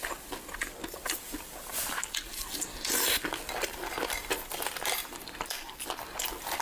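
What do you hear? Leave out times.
Close-miked eating of cooked lobster: biting and chewing of the meat, with crackling and crunching as pieces of shell are broken apart by hand. Dense short clicks run throughout, with a few longer crunches.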